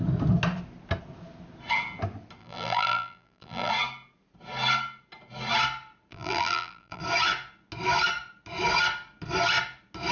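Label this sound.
file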